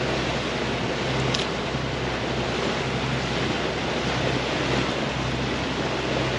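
Motorboat running at speed: a steady engine drone under the rush of water along the hull, with wind on the microphone.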